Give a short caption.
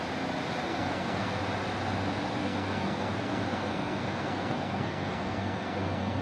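Class 155 diesel multiple unit pulling out of the platform, its underfloor Cummins diesel engines working as it accelerates away. The sound is loud and steady.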